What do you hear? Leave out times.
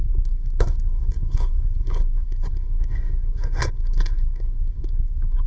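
Close-miked chewing and biting of a pulled pork sandwich and fries, with many short sharp mouth clicks throughout.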